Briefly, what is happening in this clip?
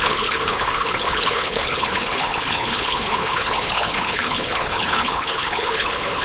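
Aquarium waterfall running: a steady splash of water pouring from the spillway into the tank.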